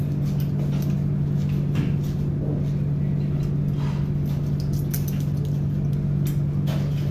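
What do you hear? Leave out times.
African grey parrot climbing about its cage and chewing on its toys: scattered small clicks, taps and scratches of beak and feet, over a steady low hum.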